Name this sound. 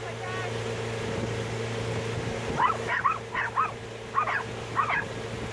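dog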